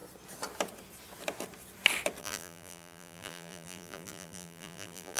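Short bar clamps and deep-throated C-clamps being hand-tightened: a scattering of faint clicks and light metal knocks, the loudest about two seconds in.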